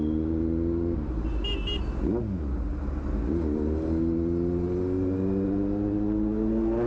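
Kawasaki Z900's inline-four running through a loud SC-Project aftermarket exhaust as the bike pulls through the gears: the engine note climbs steadily, breaks at a gear change about a second in, gives a quick rise and fall, climbs again, then revs up sharply near the end and drops away.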